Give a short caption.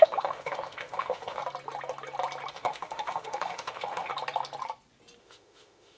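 Water poured into a Dometic Go hydration jug.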